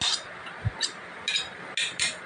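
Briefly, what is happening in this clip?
A metal serving utensil clinking and tapping against a ceramic platter in about a dozen short, irregular knocks as food is scooped and pushed onto it.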